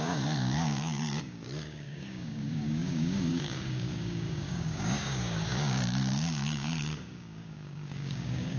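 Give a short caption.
Racing ATV (quad) engines revving hard on the dirt track, their pitch rising and falling over and over as the riders work the throttle.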